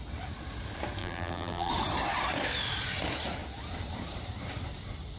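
Traxxas Slash 4X4 Ultimate RC truck's brushless electric motor whining and rising in pitch as the truck speeds up close by. A sharp knock, the loudest sound, comes about two seconds in, with a smaller knock under a second later.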